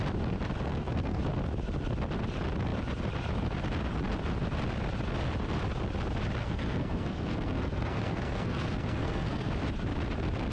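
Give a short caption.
Steady rush of wind and running noise from a passenger express train travelling at speed, with wind buffeting the microphone.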